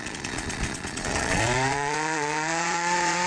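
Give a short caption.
Makita 26cc two-stroke brush cutter engine started and run.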